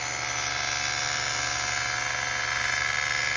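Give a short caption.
Table saw running and ripping plywood panels: a steady motor hum under a loud hissing cut.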